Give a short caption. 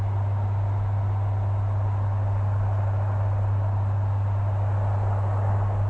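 Steady drone of a Maule light aircraft's piston engine and propeller, heard inside the cabin: one even low hum with a hiss above it.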